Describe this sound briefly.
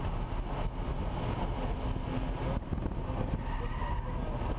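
BMW Z4 M Coupe's 3.2-litre straight-six heard from inside the cabin under hard driving on track. The engine note climbs in pitch again and again and drops back between climbs, over steady road and wind noise.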